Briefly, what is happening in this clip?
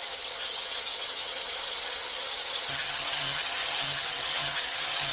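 Brief clank.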